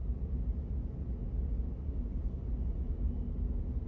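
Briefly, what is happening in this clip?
A car's engine and tyres, heard from inside the slowly moving car: a steady low rumble with no sudden sounds.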